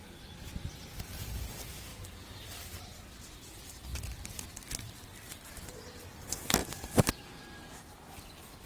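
Close handling rustle of fingers, fine nylon mist net and feathers as a hoopoe is picked free of the net, with a low rumble and scattered soft ticks. Two sharp clicks close together about six and a half seconds in.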